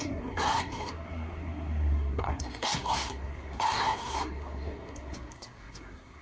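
A metal spoon scraping around the inside of a paper ramen cup to get the last bite: four short scrapes with a couple of sharp clicks against the cup.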